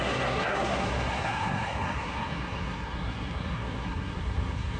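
A motor vehicle driving past on the road: engine and tyre noise, loudest in the first second as it passes and fading away over the next few seconds.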